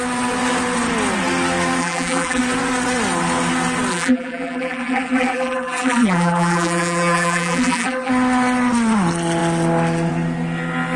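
Racing cars of a one-make series passing along the circuit one after another, their engines held at high revs. Each engine's pitch drops sharply as it goes by, about four times in all, and the sound fades near the end.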